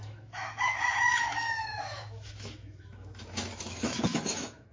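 One long pitched animal call about a second in, lasting over a second and falling in pitch at its end, over a steady low hum. A few light clicks and rustles of small parts being handled follow.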